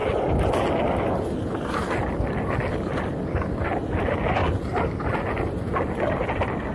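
Wind buffeting the microphone over the rumble of a Onewheel's tyre rolling fast along a bumpy dirt trail, with many short crunches and knocks from the ground.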